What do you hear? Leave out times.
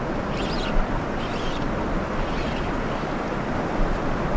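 Rushing stream water, a steady wash of noise.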